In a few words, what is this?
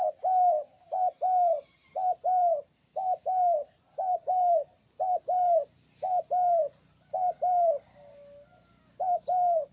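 dove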